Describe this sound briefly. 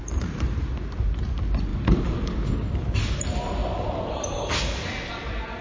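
Futsal ball being kicked and bouncing on a sprung wooden hall floor, the impacts echoing in the large hall, with brief high squeaks of indoor shoes on the floor.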